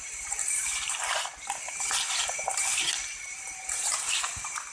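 A bare hand kneading and squishing a wet mash of jujubes with spices and herbs in a stainless steel bowl: irregular wet squelching, with a few short clicks against the metal bowl.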